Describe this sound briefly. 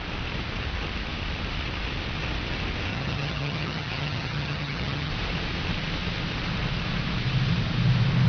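Falcon 9 first stage's nine Merlin 1D engines heard during ascent as a steady rushing noise.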